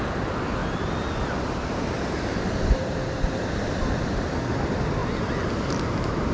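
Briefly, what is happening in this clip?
Steady rushing of surf and wind across the microphone on an open beach.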